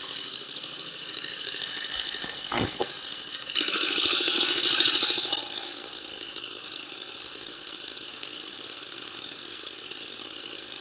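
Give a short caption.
Fishing boat's engine running steadily under way.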